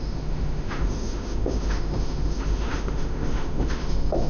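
Felt-tip marker scratching and squeaking on a whiteboard as words are written, with a few light taps of the pen tip.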